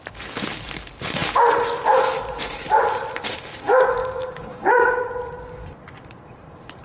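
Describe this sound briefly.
Footsteps crunching along the trail.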